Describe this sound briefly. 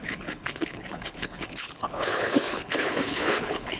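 Close-miked eating of sauce-coated Xinjiang stir-fried rice noodles: wet chewing and mouth clicks throughout, with a few longer, louder slurps of noodles.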